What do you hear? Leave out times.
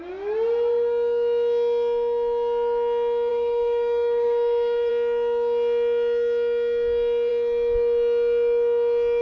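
Sentry 10V eight-port outdoor warning siren sounding.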